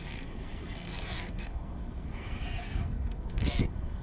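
Shimano Stratic FM spinning reel's drag letting line slip in several short bursts, each a fraction of a second, as a hooked fish pulls against it.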